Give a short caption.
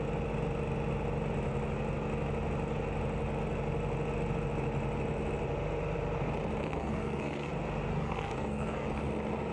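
Stump grinder's engine running steadily at working speed while its spinning cutter wheel grinds into a tree stump.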